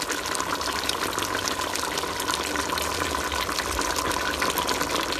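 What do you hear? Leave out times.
Pot of brown stew oxtail with broad beans simmering, a steady bubbling dotted with small pops, over a faint steady hum.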